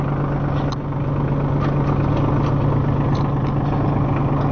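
1.5 L Shibaura diesel engine of a Massey Ferguson 1740E compact tractor running steadily, heard from the driver's seat, with a few faint clicks about a second apart.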